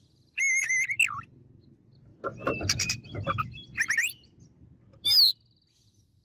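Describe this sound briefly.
Oriental magpie-robin singing: short phrases of rapid, varied whistles and chirps broken by brief pauses.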